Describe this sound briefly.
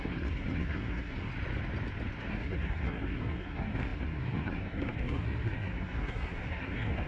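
Wind buffeting the microphone of a camera riding on a racing bicycle at speed: a loud, steady, deep rush of air noise.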